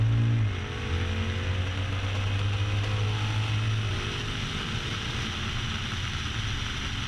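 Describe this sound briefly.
Drag car's engine running at full throttle, heard from a camera mounted on the outside of the car, under heavy wind rush on the microphone.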